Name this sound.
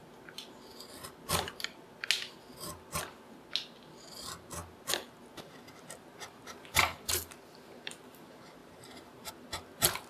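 carving gouge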